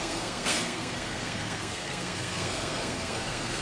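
Steady background noise of a workplace, a hiss with a faint low hum, with one short click about a second in.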